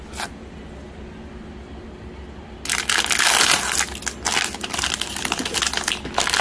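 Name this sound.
plastic wrapper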